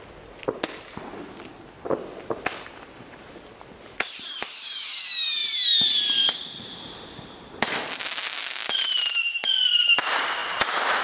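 Old whistling firework from 1996 going off: after a few faint clicks, a loud whistle starts about three and a half seconds in and falls steadily in pitch for about two seconds. A few shorter falling whistles follow, then a crackling hiss that fades away.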